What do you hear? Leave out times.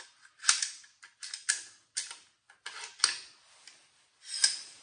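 Irregular metallic clicks, scrapes and rattles as an AR-15 bolt carrier group is slid into the upper receiver, with the charging handle already fitted.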